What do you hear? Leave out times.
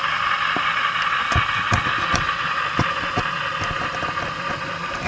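Model train running on the layout, muffled through an action camera's waterproof case: a steady whir of motor and wheels that fades slowly as the train moves away.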